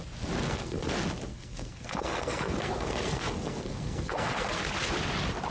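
Water splashing as a hooked smallmouth bass thrashes at the surface beside the boat, a crackling wash that grows louder about one and a half seconds in and again a little past three and a half seconds in.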